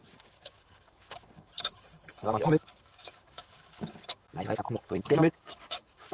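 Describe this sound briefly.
Sponge rubbing and scraping around the inside of a cast-iron Dutch oven, spreading care paste over the iron, with short light scrapes throughout. A few brief spoken words are louder than the rubbing.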